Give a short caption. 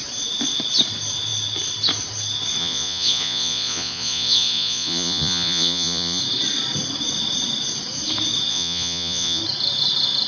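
Insects chirping in a steady chorus: a high, pulsing trill broken into short runs, with a fainter, higher pulsed call over it.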